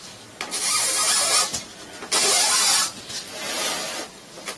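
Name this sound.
rubbing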